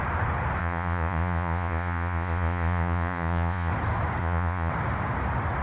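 Steady outdoor background noise, a low rumbling wash like wind on the microphone, with a few faint high chirps.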